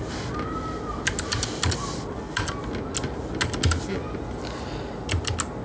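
Computer keyboard typing: irregular clusters of keystrokes with short pauses between them.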